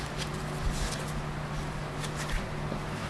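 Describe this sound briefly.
Cloth-gloved hands handling and turning over a Yashicaflex C twin-lens reflex camera: soft rustling and light taps.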